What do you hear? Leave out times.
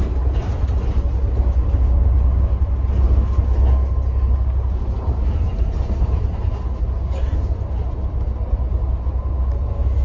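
Volvo B7TL Wright Eclipse Gemini double-decker bus under way, heard from inside on the upper deck.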